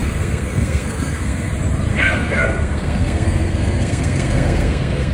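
Steady low rumble of outdoor street noise from a residential road with a car on it, with two brief high calls close together about two and a half seconds in.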